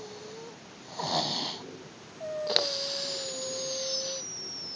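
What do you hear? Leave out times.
A sleeping young child snoring softly.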